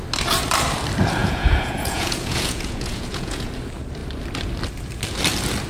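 Handling noises in irregular bursts: a plastic bag rustling and small metal washers and screws being shifted and clinking on a tile floor.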